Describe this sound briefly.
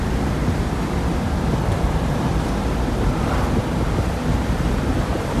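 Wind buffeting the microphone in a 1963 Chevrolet Nova SS convertible driving with its top down: a loud, steady rushing noise, heaviest in the low end, over the car's road and engine noise.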